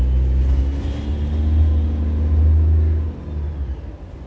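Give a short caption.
Single-deck bus's diesel engine heard from inside the cabin, pulling away with a deep rumble that rises in pitch as it accelerates.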